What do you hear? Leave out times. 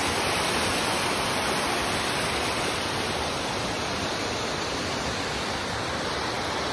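Steady rushing of falling water from a waterfall, an even roar with no breaks.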